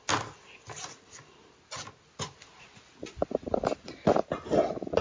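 Scattered plastic clicks and scrapes as a dryer lint screen is handled and cleaned of lint. These grow into a busier run of knocks and rustling in the second half, with one sharp knock about four seconds in.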